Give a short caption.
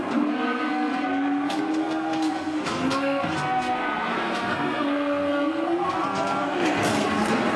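Many calves mooing and bawling at once, their calls overlapping almost without a break, with occasional short knocks among them.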